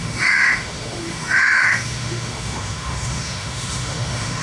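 A bird calling twice: two short calls about a second apart, then only faint background.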